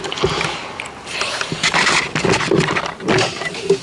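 Handheld video camera being passed from hand to hand: rubbing and fumbling on the body and microphone, with several sharp knocks and clicks, the sharpest near the end.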